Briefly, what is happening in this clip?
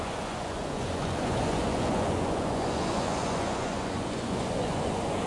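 Ocean surf breaking and washing on a beach, a steady rush of noise with some wind.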